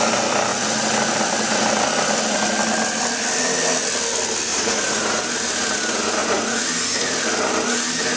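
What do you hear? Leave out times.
DeWalt abrasive chop saw running steadily while its cut-off wheel grinds through thick-walled steel gas pipe. It keeps up a constant whine and grinding hiss.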